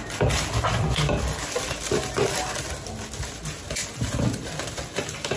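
Plastic cling film crinkling and rustling as it is pulled from its roll and stretched over a bowl, with a few sharp crackles.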